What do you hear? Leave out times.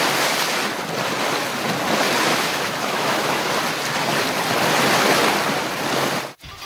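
Wind and sea surf in a steady, even rush that swells and eases a little.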